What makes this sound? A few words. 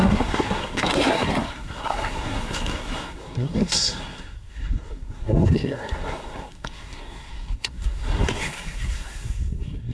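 electric boat motor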